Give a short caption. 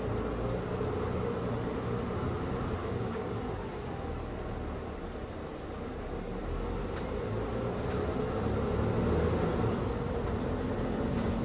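Interior running noise of a Mercedes-Benz Citaro O530G articulated bus heard from on board.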